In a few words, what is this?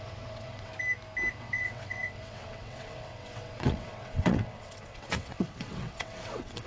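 car door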